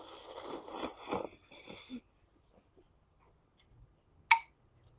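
A person slurping rice vermicelli noodles for about a second and a half, followed by a few faint chewing sounds, then one sharp click about four and a half seconds in.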